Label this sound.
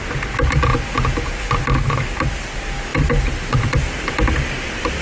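footsteps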